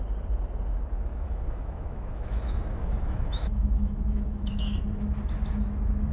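Small songbirds chirping: short high notes, several of them falling in pitch, starting about two seconds in, over a steady low rumble. A steady low hum joins about three and a half seconds in.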